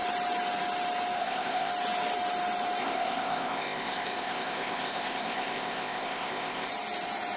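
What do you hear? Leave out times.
Wood lathe running steadily with a constant whine while a spinning stabilized-wood handle is sanded and polished by hand, the sandpaper and cloth rubbing against the turning work.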